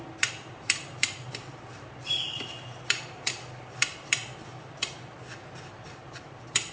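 A metal spoon stirring dry breadcrumbs on a plate: gritty scraping broken by irregular sharp clicks as the spoon knocks against the plate.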